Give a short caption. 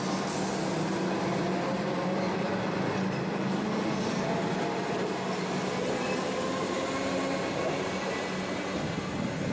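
Melbourne Metro suburban electric train running along the platform and pulling away: a steady rumble of wheels on rail with a humming motor whine that shifts in pitch.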